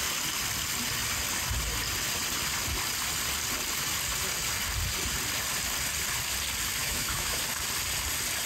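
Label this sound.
running water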